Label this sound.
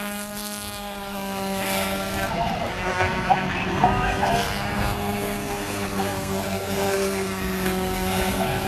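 race car engine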